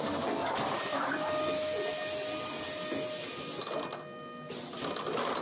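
Compressed air hissing from a train coach's door gear in two long bursts, the second starting about four and a half seconds in, with a rattle; the door is failing to close and stands open.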